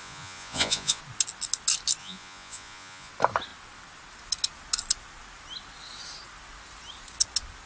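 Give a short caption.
Knife cutting a raw sweet potato into small pieces over a camping pot: irregular small knocks and clusters of faint clicks.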